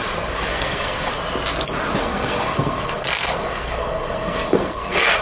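Hand handling of connecting-rod caps and bolts on a bare engine short block: two short scraping rustles and a light metallic click, over a faint steady background.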